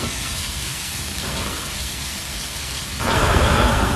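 Steady rain ambience with a low rumble under it. Near the end a breathy exhale swells for about a second.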